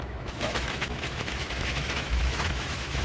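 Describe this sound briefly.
Plastic packaging crinkling and rustling as a courier bag and bubble wrap are handled and pulled away: a steady run of crackles with several sharper ones.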